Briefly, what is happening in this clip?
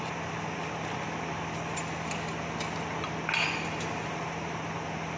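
Steady low machine hum.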